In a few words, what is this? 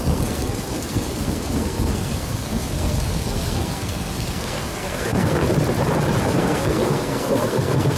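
wind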